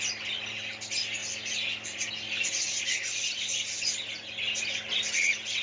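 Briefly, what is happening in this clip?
A flock of caged cockatiels calling and chattering without a break, many high chirps and squawks overlapping into a dense chorus.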